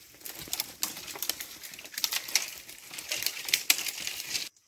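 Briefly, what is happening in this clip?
Maremma sheepdog panting close by among a flock of sheep, with scattered scuffs and clicks.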